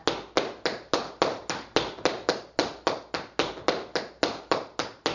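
Metal tap shoes striking a wooden floor in running shuffles: a quick, even train of sharp taps, about three a second.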